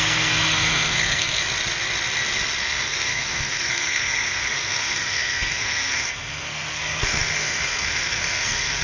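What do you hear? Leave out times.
Angle grinder with a thin cutting disc running at speed with a steady high whine.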